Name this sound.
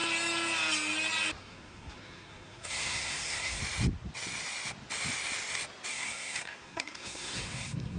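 power tool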